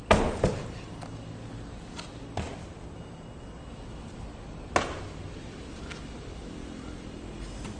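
A large heavy tire flipped over and slamming flat onto concrete about a third of a second in, with a smaller bounce right after. A softer thud follows a couple of seconds later, then another sharp impact about five seconds in, as someone jumps on and off the tire.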